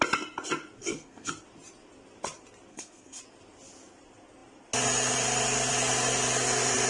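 Plastic clicks and knocks as the grinder jar is handled and set onto its base. About four and a half seconds in, an electric mixer-grinder motor starts suddenly and runs steadily and loudly, grinding semolina.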